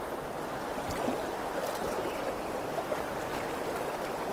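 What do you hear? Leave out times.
Shallow river current running over a rocky riffle: a faint, steady rush of water.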